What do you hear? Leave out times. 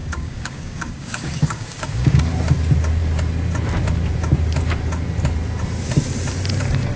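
Car engine and road hum heard from inside the cabin while driving, with scattered light clicks and taps.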